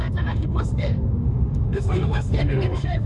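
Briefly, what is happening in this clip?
Steady low road and engine rumble inside a car's cabin at highway speed, with voices talking over it.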